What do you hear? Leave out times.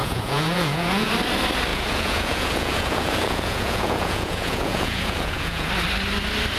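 Citroën DS3 WRC's turbocharged four-cylinder rally engine driven hard, its revs climbing and dropping again and again through gear changes, under a steady rush of wind and road noise on the car-mounted camera.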